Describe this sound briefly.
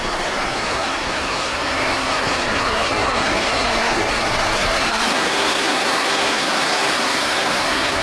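Steady rushing of flowing river water.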